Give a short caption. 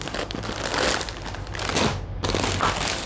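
Clear plastic wrapping crinkling and rustling as a folded saree is pulled out of its plastic cover, with a few louder crackles.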